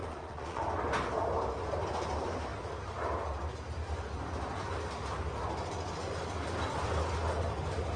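Rail vehicle running, with a steady low rumble and a few clatters near the start.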